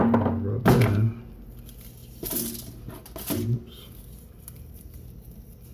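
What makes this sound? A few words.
food handling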